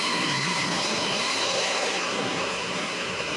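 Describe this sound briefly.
Mamirobot robot vacuum cleaner running: a steady whine from its suction motor with whirring underneath.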